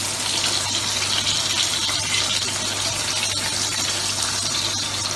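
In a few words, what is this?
frying food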